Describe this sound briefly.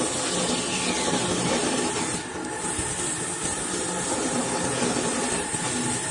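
Bandsaw running and cutting a curve through a thick block of hardwood: a steady, loud hissing saw noise with four brief dips in level.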